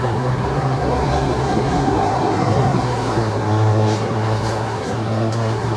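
A steady low mechanical hum, like a small appliance or fan running, with a few faint ticks in the second half.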